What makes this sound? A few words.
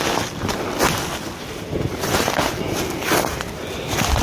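footsteps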